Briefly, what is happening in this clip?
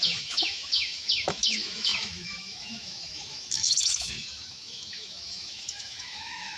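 Chickens clucking.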